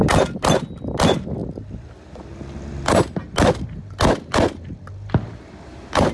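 A shot-timer start beep, then eight shotgun shots: three quick shots about half a second in, a pause, four more about three seconds in, and a last shot near the end.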